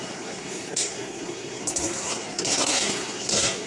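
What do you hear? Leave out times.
Short metal clicks and scrapes as the latched sheet-metal top cover of a Dell PowerEdge R320 server is slid back and lifted off.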